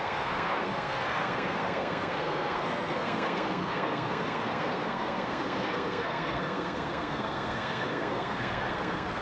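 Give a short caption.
Jet airliner engines running loud and steady, a broad roar with a faint high whine that slowly falls in pitch.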